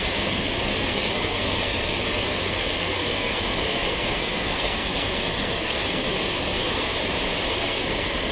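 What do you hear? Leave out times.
Water spilling over a low concrete weir into a river pool: a steady, unbroken rushing.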